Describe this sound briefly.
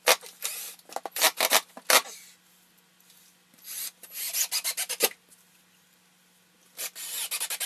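Cordless drill driving screws through drywall, in three bursts with sharp clicks.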